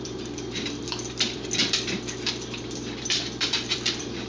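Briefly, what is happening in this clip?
A corgi licking a plate clean of wet food: irregular wet licking and smacking sounds in short clusters, with the plate now and then knocking and scraping on the hard floor. A steady low hum runs underneath.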